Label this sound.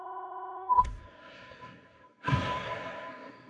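censor bleep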